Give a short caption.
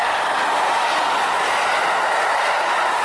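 Container wagons of a long freight train rolling past close by: a steady, loud running noise of steel wheels on the rails.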